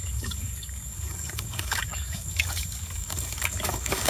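Hands groping and sloshing through muddy water at the bottom of a dug hole, with scattered small splashes, over a steady low rumble and a thin steady high tone.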